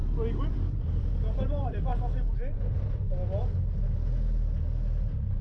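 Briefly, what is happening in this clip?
Diesel engine of an old Mercedes truck started after glow-plug preheating, heard from inside the cab.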